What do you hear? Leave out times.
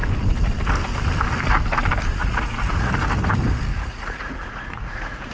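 Canyon Strive CF 6.0 mountain bike riding downhill on a dirt trail: tyres rolling and the chain and frame rattling over bumps, under wind rumble on the camera microphone.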